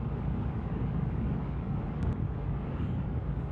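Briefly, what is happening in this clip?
Motorcycle riding at speed: the engine runs steadily under wind rush on the microphone.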